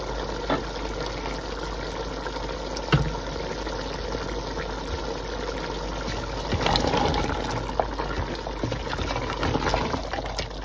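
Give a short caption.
Beef curry simmering and bubbling in a large stainless-steel pot while being stirred with a wooden spoon, with many small clicks and pops throughout.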